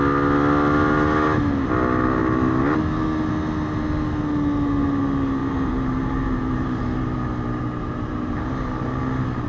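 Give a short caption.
Yamaha Sniper 150 motorcycle's single-cylinder four-stroke engine under way.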